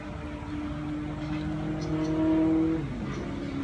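A motor vehicle's engine running nearby: a steady hum that rises a little in pitch and level, then drops back about three seconds in.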